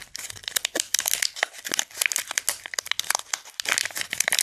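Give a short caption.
Clear cellophane wrap crinkling and tearing as it is pulled off bars of soap by hand. The sound comes in two long spells of dense crackling, with a quieter stretch of scattered clicks between them.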